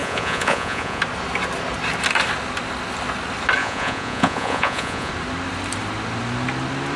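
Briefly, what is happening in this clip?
A handful of sharp clicks and knocks as a plastic router and its cables are handled and the router is set down on a wooden table.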